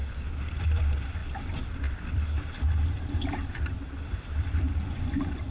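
Low, uneven rumbling surges of wind buffeting and water slapping against the hull of a small open fishing skiff, with a few faint clicks and knocks.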